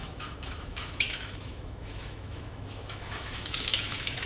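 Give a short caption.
Dry cat kibble clicking and crackling: a few separate clicks.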